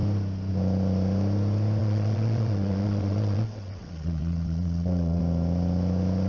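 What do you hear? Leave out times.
Tractor engine pulling away and accelerating up through the gears.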